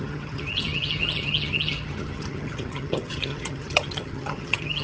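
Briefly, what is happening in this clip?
A songbird sings a phrase of about five quick repeated notes.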